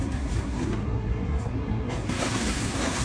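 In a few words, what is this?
room noise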